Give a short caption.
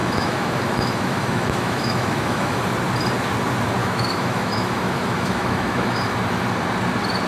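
Insects chirping outdoors at night.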